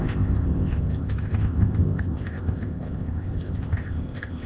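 A cat chewing fish, with faint short wet clicks scattered through it, over a steady low outdoor rumble.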